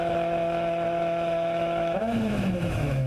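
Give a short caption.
Citroën DS3 WRC rally car's 1.6-litre turbocharged four-cylinder engine accelerating up a gravel road, its pitch climbing and dropping with quick gear changes.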